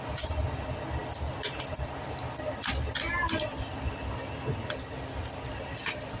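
Chicken pieces being pressed and turned in breadcrumbs in a stainless steel bowl: scattered light clicks and knocks of fingers and meat against the metal, with one sharper knock about two and a half seconds in.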